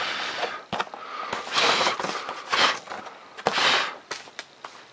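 A hand sweeping and wiping over a foam-board model jet covered in clear packing tape, brushing off hair and debris: about four swishing strokes with a few light knocks between them.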